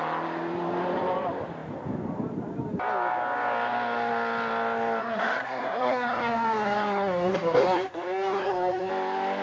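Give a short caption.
Rally cars driven hard through bends one after another, engines revving, pitch climbing and dropping through the gear changes.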